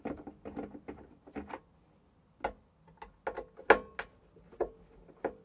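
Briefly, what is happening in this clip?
Irregular sharp clicks and taps of a screwdriver undoing the four screws in the top of a Tower T17079 air fryer, with the screws and plastic parts being handled.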